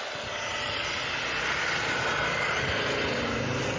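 A 4x4 SUV's engine running as it ploughs through deep snow with its tyres churning and spraying snow, with a hiss over it, getting louder as it comes close.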